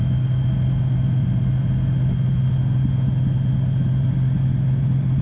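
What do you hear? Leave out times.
Touring motorcycle riding steadily down a mountain road: an even, constant low rumble of engine and wind, with a faint steady high whine above it.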